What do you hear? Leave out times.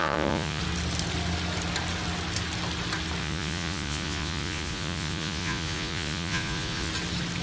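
Pan-fried stuffed buns (shuijianbao) sizzling in oil on a large round griddle pan as more are set down with metal tongs.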